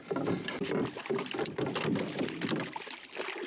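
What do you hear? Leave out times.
Commotion in a canoe as a hooked brook trout is landed.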